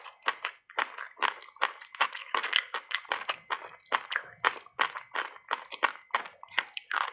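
Crunchy passionfruit reshaped ice coated in matcha powder being chewed with the mouth closed: a steady, rapid run of sharp crunches, about three to four a second.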